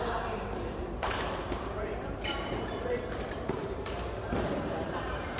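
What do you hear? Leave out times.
Badminton rackets hitting a shuttlecock during a doubles rally.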